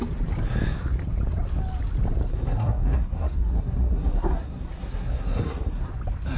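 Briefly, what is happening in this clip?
Wind buffeting the microphone over water slapping a drifting boat, with the outboard motor off and tilted up. Scattered light knocks and rustles of hands handling the outboard's propeller and fishing line.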